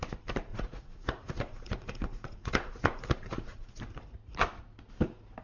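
Tarot cards being shuffled by hand: an irregular run of quick papery flicks and snaps.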